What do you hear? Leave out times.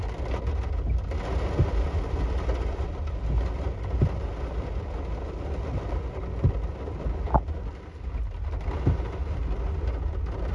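Thunderstorm rain and wind: a steady, heavy wash of rain over a strong low rumble, with scattered sharp taps.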